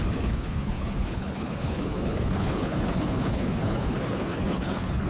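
Wind buffeting the microphone over the wash of small surf waves breaking on a sandy beach, with a steady low hum from about half a second in.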